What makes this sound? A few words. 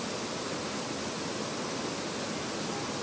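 waterfall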